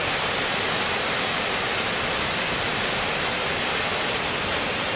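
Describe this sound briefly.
Steady, loud rush of Reekie Linn, a large waterfall in full flow.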